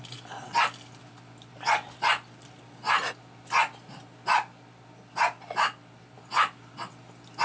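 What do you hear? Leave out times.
A dog barking over and over: some two dozen short barks at irregular intervals, often in quick pairs.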